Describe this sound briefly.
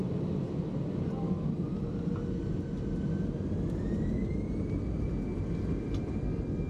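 Cabin noise of an Airbus A319 taxiing, heard inside the cabin over the wing: a steady low engine and rolling rumble.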